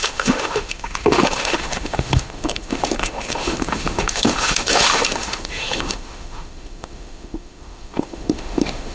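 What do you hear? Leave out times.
Water sloshing and splashing at the side of a fishing kayak, with many short clicks and knocks, while a hooked trout is being played.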